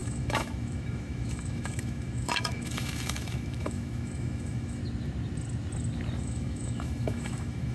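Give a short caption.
Crickets chirping steadily in a quick, even pulse.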